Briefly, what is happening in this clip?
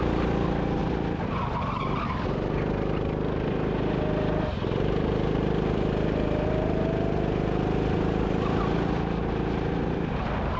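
Go-kart engine running hard, heard from onboard, rising in pitch as it accelerates.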